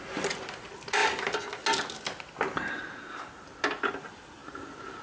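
Several light metallic clinks and taps from handling the opened electric hot plate's sheet-metal case and wiring. There are about five, spread over a few seconds, and the loudest comes a little over a second in.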